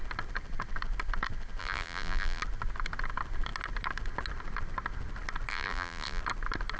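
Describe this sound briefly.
Irregular clicks, taps and knocks from a camera mounted on a bicycle ridden over a wet road in the rain, over a low rumble.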